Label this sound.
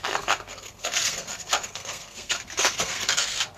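balloon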